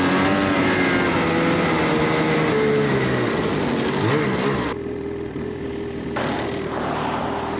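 Snowmobile engine running hard through deep powder, its pitch wavering up and down, then held steady for a few seconds before easing off near the end.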